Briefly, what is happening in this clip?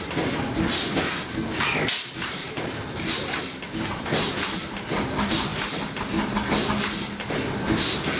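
Large old stationary engine running: a fast, even, rhythmic hiss and clatter.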